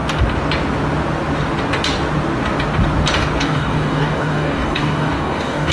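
Small, irregular metal clicks, about eight of them, as a Harley-Davidson Sportster fork-tube cap is turned slowly by hand on its fine thread. A steady low hum runs underneath.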